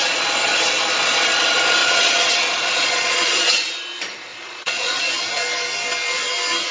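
Evolution metal-cutting chop saw cutting steel, the spinning blade giving a steady whine over a grinding rasp. The sound eases off for about a second a little past the middle, then the blade bites into the metal again.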